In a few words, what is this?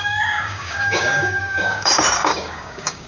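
rooster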